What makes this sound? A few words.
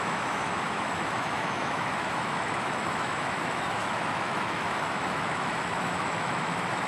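ambience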